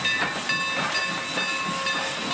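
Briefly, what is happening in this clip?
Norfolk and Western steam locomotive and its passenger coaches rolling slowly past close by, a steady mass of engine and wheel noise.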